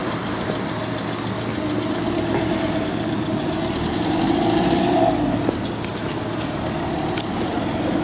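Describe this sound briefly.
Road traffic on a city street, cars passing in a steady wash of noise, with indistinct voices of people talking.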